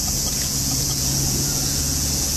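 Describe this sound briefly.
A steady, high-pitched chorus of insects, continuous and unchanging.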